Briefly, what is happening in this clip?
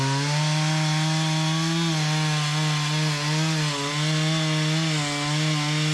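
Gasoline chainsaw revving up and cutting across a squared pine cant.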